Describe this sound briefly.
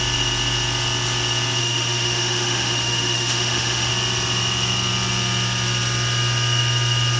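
Dover hydraulic elevator power unit running.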